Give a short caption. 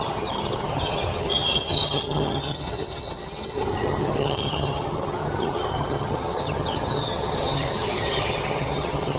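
Small birds chirping with short, high calls throughout.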